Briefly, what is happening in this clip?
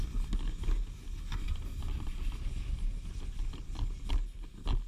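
Plastic whitewater kayak hull sliding down a snow slope: a loud low rumbling scrape under the boat, broken by irregular knocks and crunches as the boat and paddle hit the snow.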